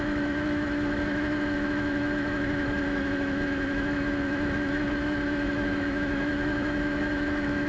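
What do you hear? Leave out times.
Racing quadcopter's brushless motors and propellers running at a steady speed while it sits on the ground: a loud, even buzz with a rough rushing noise underneath, heard close up from the quad's own camera.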